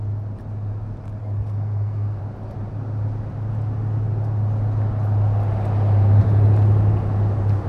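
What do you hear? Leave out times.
Town-street traffic: a steady low hum.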